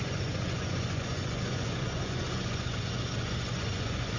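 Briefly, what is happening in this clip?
Crane-hung vibratory pile driver shaking a steel H-beam pile down into the ground.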